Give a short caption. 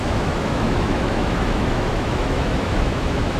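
Steady roar of a large waterfall, the water falling about 50 metres, heard close by as a continuous rushing noise heavy in the low end.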